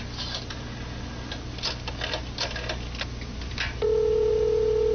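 A telephone being dialled, a series of irregular clicks, then about four seconds in the steady ringing tone of the line as the call rings through at the other end.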